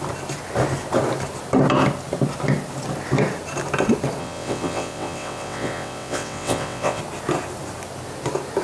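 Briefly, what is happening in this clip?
Scattered light clicks and knocks of hands pushing a stepper motor into a plastic 3D-printed motor mount and handling the parts.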